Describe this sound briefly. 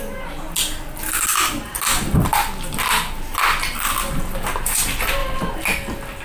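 Close-miked eating of fried tilapia with the fingers: wet chewing and lip smacks with sharp clicks as fingers pick apart the fried fish.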